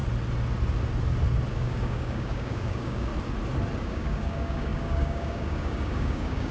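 1989 Porsche 911 Carrera's air-cooled 3.2-litre flat-six running steadily while the car drives, heard from inside the cabin.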